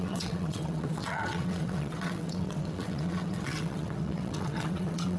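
Cutlery clinking and scraping on plates with chewing, over a steady low hum, while a small schnauzer whines briefly twice, about one and a half seconds in and near the end.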